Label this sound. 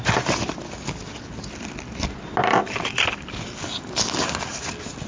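toy assembly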